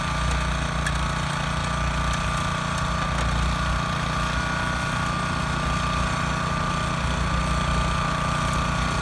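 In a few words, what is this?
tiller engine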